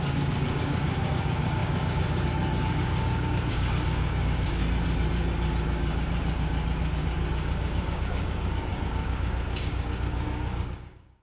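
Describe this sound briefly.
A few knocks and clunks as a man climbs onto a Case 430 tractor by its step.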